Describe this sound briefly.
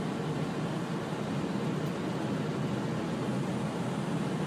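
Steady engine and road noise inside a semi-truck's cab driving on the freeway.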